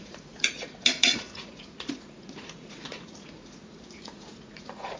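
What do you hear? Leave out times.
Tableware clatter at a meal: a spoon or utensils clicking and knocking against a plastic bowl and dishes. The knocks are scattered and irregular, with a few sharper ones standing out.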